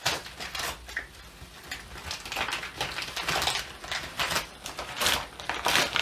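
Paper crinkling and tearing in irregular bursts as a West Highland white terrier shreds office documents.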